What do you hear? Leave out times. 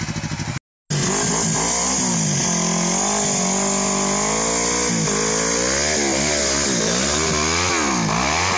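Yamaha Phazer MTX snowmobile's four-stroke twin, breathing through an aftermarket MBRP exhaust, revving up and down over and over as the sled struggles to climb a hill with too little snow.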